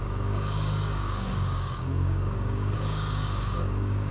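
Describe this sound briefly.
Steady low machine hum throughout.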